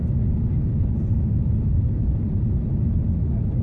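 Steady low rumble of cabin noise inside an Airbus A380-841 as it taxis, from the engines at low thrust and the airliner rolling along.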